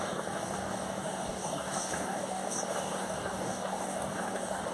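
Boat engine running steadily, a constant low hum with an even, fast rhythmic beat.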